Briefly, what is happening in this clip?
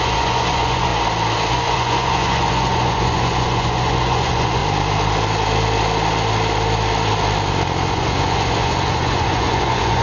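Diesel engines of Hattat farm tractors running steadily under load as they pull tillage implements through ploughed soil.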